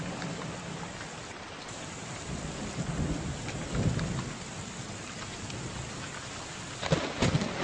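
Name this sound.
thunderstorm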